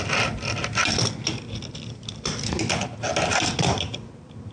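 Tech Deck fingerboard clattering on a wooden table and a book's edge during attempted slide tricks: a run of irregular clicks and knocks from the deck and its trucks and wheels, going quiet near the end with one last click.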